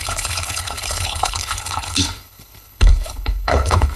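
Water pouring from a plastic bottle into a plastic shaker cup of protein powder for about two seconds. After a short gap, several loud knocks and thumps from the capped shaker cup.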